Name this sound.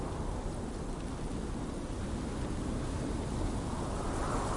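wind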